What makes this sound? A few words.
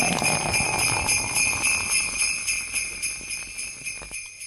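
sleigh bells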